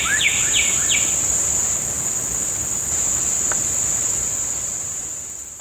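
A northern cardinal singing a quick run of downslurred whistles, about four or five a second, that ends about a second in, over a steady high-pitched drone of insects such as crickets that fades out at the end.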